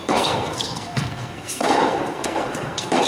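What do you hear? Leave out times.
Tennis rally in an echoing indoor hall.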